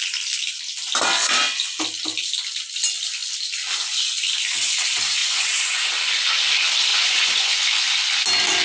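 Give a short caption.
Pieces of fish sizzling as they fry in oil in an aluminium kadai, with the clinks and scrapes of a metal spatula turning them several times.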